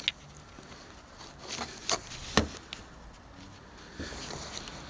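Handling knocks from a camera being set down and settled into place: several light thuds and bumps, the loudest about two and a half seconds in.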